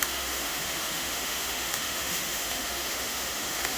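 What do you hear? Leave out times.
A shallow burn running steadily: a constant rush of flowing water.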